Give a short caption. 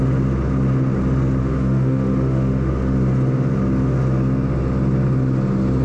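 Ford Tri-Motor's radial engines and propellers droning steadily in cruising flight, heard from inside the cabin, with a slow uneven pulsing beat in the low drone.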